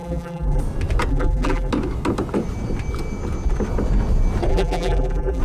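Hands working with wiring parts, making a quick series of sharp clicks and light knocks about one to two and a half seconds in, then a few softer knocks near five seconds.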